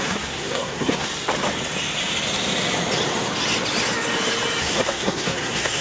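Radio-controlled monster trucks racing across a dirt track: a steady whir of their motors and drivetrains and the hiss of tyres on dirt, with a few short knocks as they hit the ramps.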